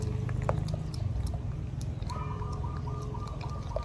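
Close-up ticks and faint rustling of a macaque's fingers picking through a man's hair over a steady low rumble. About halfway through, a bird starts calling in a rapid string of short high notes, about four a second.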